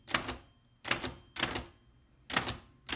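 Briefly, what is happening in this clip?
1908 Hammond No. 2 typewriter being typed on, one key at a time.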